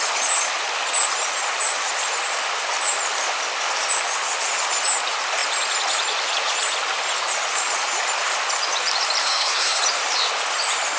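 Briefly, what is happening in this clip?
River water flowing in a steady rush, with bursts of high, rapid chirping calls coming and going over it.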